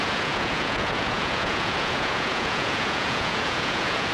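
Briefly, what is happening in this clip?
Steady rush of wind across the microphone of a camera mounted on a tandem hang glider in flight.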